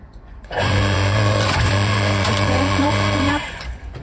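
Electric hydraulic log splitter's motor switching on, running with a steady hum for about three seconds, then stopping. A single sharp crack comes about a second after it starts.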